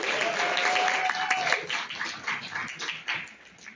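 Audience applauding the next speaker, dying away over the last second or so, with one long held call from someone in the crowd over the first couple of seconds.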